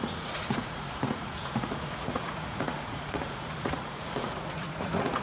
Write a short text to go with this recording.
construction workers peeling off the outer layer of a apartment building, pounding it with hammers and chisels. parts of the shell falling a few levels down, hitting and ringing on the scaffolding as if they were in a pachinko game. workers shouting at eachother.